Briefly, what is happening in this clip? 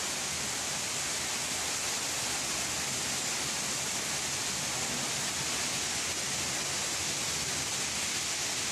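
Heavy monsoon downpour.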